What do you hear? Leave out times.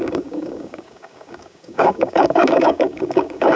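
Underwater rattling and knocking of a speargun rig with a speared dentex on its shaft line.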